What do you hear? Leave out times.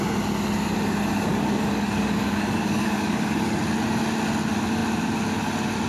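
Cat 627G scrapers working in tandem, their diesel engines running hard in a steady loud drone.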